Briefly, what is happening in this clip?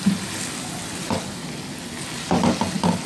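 Chopped onion, tomato and bell pepper sizzling in a frying pan as a spatula stirs and scrapes them around. A few short knocks of the spatula against the pan.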